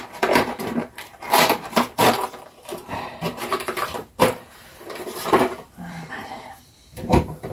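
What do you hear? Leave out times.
Knocks and clicks of kitchen items being handled.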